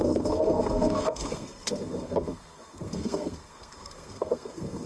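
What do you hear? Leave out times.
Water sloshing and slapping against a fishing kayak's hull in irregular surges, with scattered knocks.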